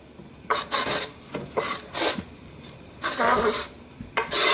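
A knife blade scraping chopped cacao butter off a wooden cutting board into a stainless steel pot, in about six short scrapes. The last two scrapes are the loudest and longest.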